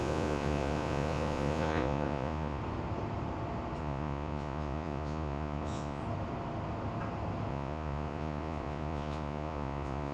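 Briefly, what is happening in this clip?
Hong Kong MTR M-Train heard from inside the passenger car: steady rumble and running noise of the train on the track.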